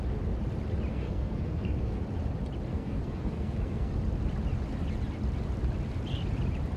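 Steady low rumble of wind and shore water at the tideline. Faint, short, high shorebird calls come now and then, the clearest about six seconds in.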